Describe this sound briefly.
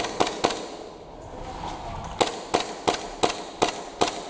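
Gas-blowback airsoft Glock pistol firing. There are two single shots.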